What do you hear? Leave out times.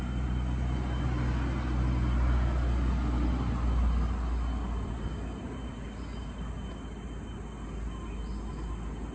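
Road traffic passing.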